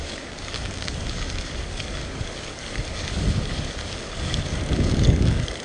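Wind buffeting a GoPro's microphone on a moving bicycle: a steady rushing hiss with low rumbling gusts, the heaviest about three and four and a half seconds in.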